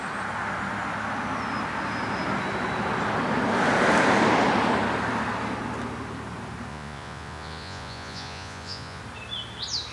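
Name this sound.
passing car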